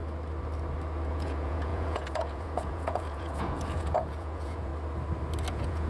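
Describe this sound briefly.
Scattered knocks, clicks and scraping from hand work on a wooden column formwork box as its wire ties and braces are fitted.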